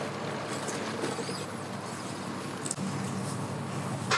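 Jet ski engine idling, a steady low hum that gets a little stronger about three seconds in, with one sharp knock near the end.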